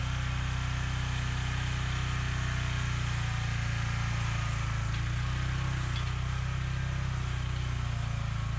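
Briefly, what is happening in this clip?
Small engine of a towable backhoe running steadily with an even low hum while the backhoe digs.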